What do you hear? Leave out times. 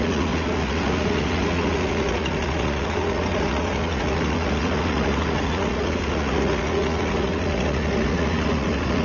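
Old HMT tractor's diesel engine running steadily under way, heard close up from the driver's seat.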